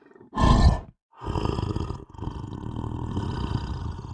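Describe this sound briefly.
Lion roaring.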